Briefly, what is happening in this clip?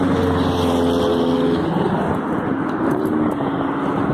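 Road traffic passing close by.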